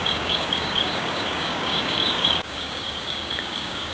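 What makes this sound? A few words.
insect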